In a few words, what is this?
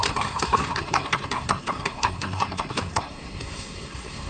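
metal utensils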